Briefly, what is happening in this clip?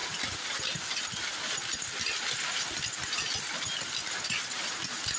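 Power looms weaving: a dense, steady clatter of rapid knocks and clicks from several looms running at once.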